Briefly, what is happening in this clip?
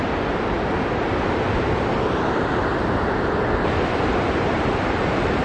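Ocean surf breaking on a sandy beach: a steady wash of waves.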